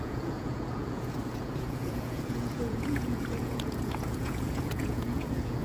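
Steady wind buffeting the microphone, a low rumbling noise. From about three seconds in, a scatter of light ticks as water drops spatter back onto the concrete parapet.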